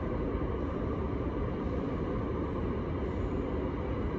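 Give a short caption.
Bombardier metro train rumbling in the tunnel as it approaches the station: a steady low rumble that grows slowly louder.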